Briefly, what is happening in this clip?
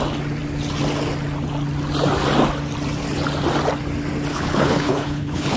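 Steady low hum of a boat engine over the lake.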